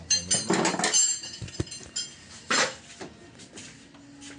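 Metal-on-metal clinks and clatter of tools and engine parts being handled while a timing belt is fitted: a quick run of clinks in the first second, a sharp clink near three seconds, then scattered light clicks.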